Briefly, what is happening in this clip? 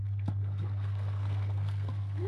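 Shallow sea water splashing and sloshing as a child is pulled and swung through it.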